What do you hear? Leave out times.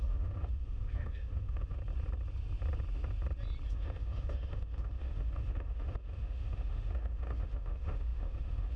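Air-cooled VW Beetle flat-four engine running while the car is driven, heard from inside the cabin together with road noise: a steady, loud low drone.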